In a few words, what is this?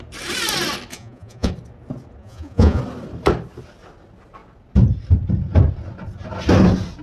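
drawer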